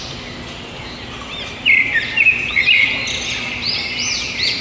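Birds chirping: quick, repeated short notes that rise and fall, getting louder about two seconds in.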